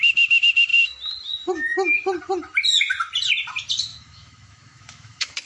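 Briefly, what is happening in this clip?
A caged white-rumped shama (murai batu) singing. Loud, varied whistled phrases, some gliding, come in bursts with short pauses between them, mixed with harsh, fast rattling trills.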